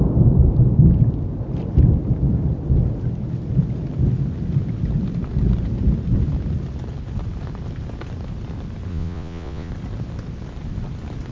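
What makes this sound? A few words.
rain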